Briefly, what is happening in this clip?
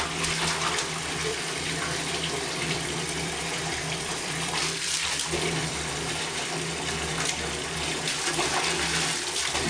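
Bath tap running, a steady stream of water pouring into a half-full bathtub.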